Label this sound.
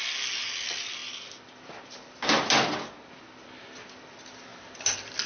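angle grinder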